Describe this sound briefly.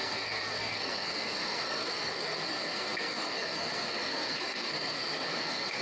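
Steady chorus of meadow insects.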